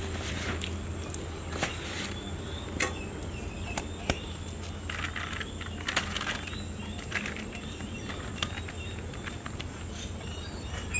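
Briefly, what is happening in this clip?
Birds chirping outdoors, mixed with scattered clinks and taps of steel serving pots and a ladle as rice and fish curry are served onto a banana leaf.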